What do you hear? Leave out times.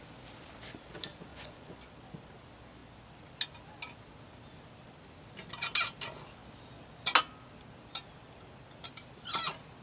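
Metal wrench clinking and scraping on the bolts of an Evinrude 9.9 outboard's lower-unit gear housing.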